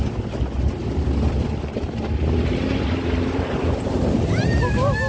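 Open-top off-road jeep's engine rumbling as it moves into a shallow river crossing, with wind buffeting the microphone and water sloshing. About four and a half seconds in, a long wavering pitched sound comes in on top.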